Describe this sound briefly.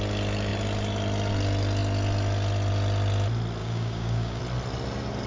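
Heavy diesel engines of a wheel loader and an Astec BF 400 side paver running steadily at low speed, a deep hum that shifts abruptly in pitch and loudness a few times.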